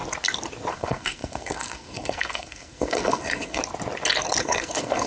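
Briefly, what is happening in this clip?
Close-miked crunchy bites and chewing of super-sweet corn on the cob, the kernels snapping off in quick succession.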